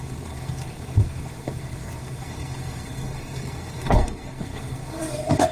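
Shredded cheese frying in a nonstick pan, a faint sizzle over a low steady hum. Sharp knocks of dishes being handled cut in: one about a second in, a loud one about four seconds in, and a few more near the end.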